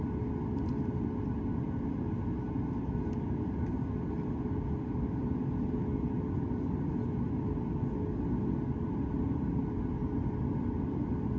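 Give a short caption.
Boeing 737-8 MAX's CFM LEAP-1B jet engines heard from inside the cabin, a steady rumble with a steady hum.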